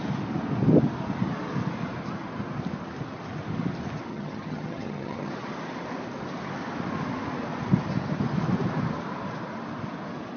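Outdoor street ambience: a steady rush of wind on the microphone with road traffic passing, and a couple of brief low bumps about a second in and near the end.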